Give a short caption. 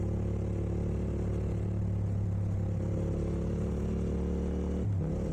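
Yamaha MT-07 (FZ-07) 689 cc parallel-twin engine and exhaust running under way in city riding.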